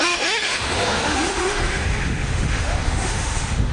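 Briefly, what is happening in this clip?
Several radio-controlled off-road cars racing, their small motors revving up and down quickly with overlapping high-pitched whines.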